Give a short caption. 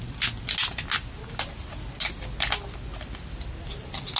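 A small foil sachet being crinkled and torn open by hand.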